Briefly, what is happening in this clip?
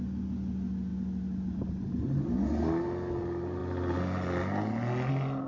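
Aston Martin sports car engines at a race circuit.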